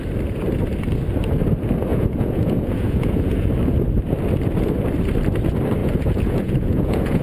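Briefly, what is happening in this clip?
Wind rushing and buffeting over an action camera's microphone as a downhill mountain bike descends fast, with the clatter and knocks of the bike and its tyres over dirt and stones.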